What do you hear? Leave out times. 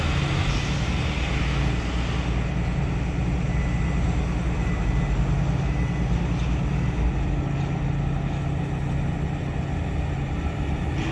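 Steady low hum of a ship's engines running.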